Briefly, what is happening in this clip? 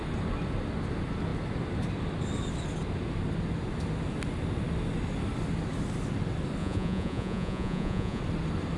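Steady drone of a large car ferry under way: an even engine hum beneath a constant rush of wind and water.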